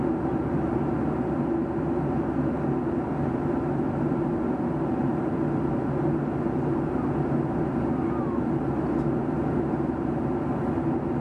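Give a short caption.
Steady cabin noise of a Boeing 757-200 in flight: the hum of its Rolls-Royce RB211 engines and the rush of air, unchanging throughout, with several held tones over it.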